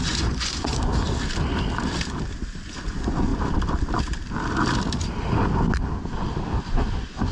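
Wind buffeting the microphone, with crinkling and knocks as a plastic zip-top bag and a bucket are handled; one sharp knock about six seconds in is the loudest sound.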